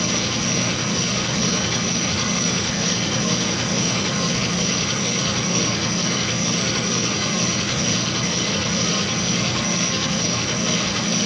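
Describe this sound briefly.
A steady droning hum with a high, steady whine over it and a regular, even pulse, unchanging throughout.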